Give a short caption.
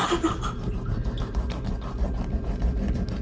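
Small kitchen knife sawing and pressing through the neck bone of a brown chub (Kyphosus bigibbus) on a plastic cutting board, a rough rasping with many small irregular clicks as the blade grinds at bone too hard to chop through easily.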